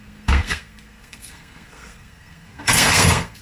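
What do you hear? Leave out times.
Plastic yogurt pots being handled and opened over a glass bowl.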